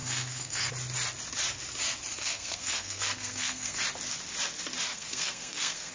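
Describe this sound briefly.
Trigger spray bottle squeezed over and over, misting fabric stain protector onto a rug.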